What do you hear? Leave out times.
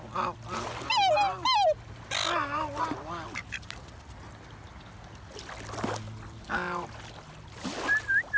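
Black swans and ducks calling at close range: a run of short, wavering honking calls.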